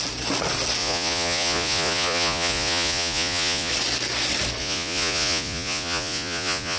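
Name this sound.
wrapping paper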